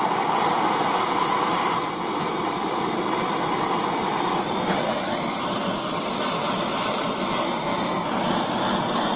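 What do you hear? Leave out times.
Handheld gas blowtorch burning with a steady hissing roar, its flame warming the steel housing of a lathe live centre so that a new bearing can be fitted.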